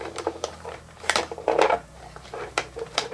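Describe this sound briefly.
Irregular clicks, taps and rustles of plastic parts and wires being handled: wire plugs are worked loose from the RC tank's circuit board and the plastic turret ring gear is moved about. The clicks come in clusters.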